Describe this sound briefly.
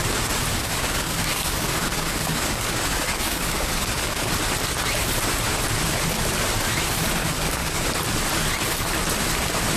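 A steady, even hiss like falling rain, with faint light ticks scattered through it.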